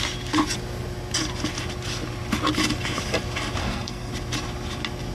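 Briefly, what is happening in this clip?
Handling noises from a plastic bottle and its wires: scattered clicks, taps and small knocks as leads are pulled through the seal plugs and the cell is fitted into the neck.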